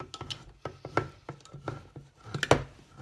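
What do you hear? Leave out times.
Pampered Chef Smooth Edge can opener being cranked around the rim of a metal can, giving a string of irregular clicks and knocks.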